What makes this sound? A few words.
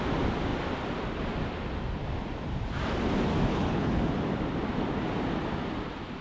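ocean waves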